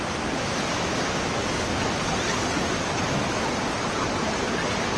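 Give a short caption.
Steady, loud rush of whitewater rapids churning around an inflatable raft as it runs through them.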